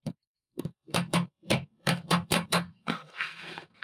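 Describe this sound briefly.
Small magnetic balls clicking as they snap onto one another, in quick runs of sharp clicks, with stretches of dense rattling as rows and sheets of balls are handled and slide against each other.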